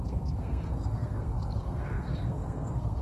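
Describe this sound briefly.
Alpacas munching and pulling hay at a close metal hay feeder, a faint crunching and rustling over a steady low rumble.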